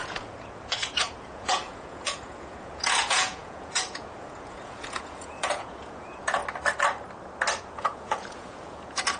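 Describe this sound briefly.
Metal parts of an AK-pattern rifle clicking and clacking as they are fitted together and the action is worked. The clicks come irregularly, sometimes in quick runs of several, over a faint steady hiss.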